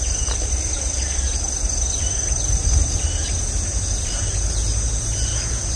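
Steady high-pitched chorus of trilling insects, with a low rumble underneath.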